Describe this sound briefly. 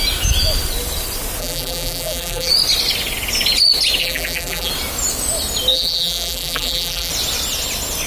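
Woodland birds chirping and calling.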